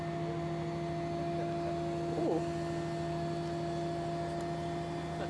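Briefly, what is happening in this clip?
Aerial ladder fire truck's engine and hydraulics running with a steady even hum as the ladder raises the platform.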